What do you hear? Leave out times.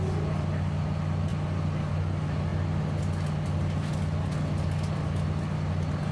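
Cabin noise of a CAF Class 3000 diesel multiple unit under way: a steady low drone, much of it from the air-conditioning unit, with faint scattered clicks.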